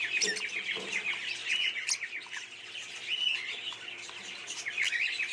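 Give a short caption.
A colony of Fischer's lovebirds chattering: dense, continuous high-pitched chirps and squawks from many birds at once, with a few scattered clicks.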